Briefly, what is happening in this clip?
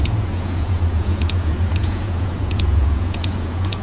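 Computer mouse clicking: about fifteen short, sharp single clicks at irregular intervals as checkboxes and buttons are clicked, over a steady low hum.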